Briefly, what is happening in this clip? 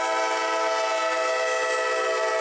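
Norfolk Southern diesel locomotive blowing its air horn for a grade crossing: a series of long blasts with short ones between.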